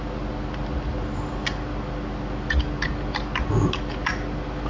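Scattered clicks of a computer mouse and keyboard, about nine in all, bunched in the second half, over a faint steady hum.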